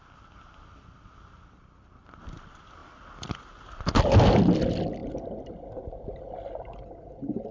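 Water-slide tube ride: a steady rush of water as the tube slides down the flume, a few knocks, then a loud splash as it shoots into the pool about four seconds in. After that the sound turns muffled and bubbling, gurgling under the water.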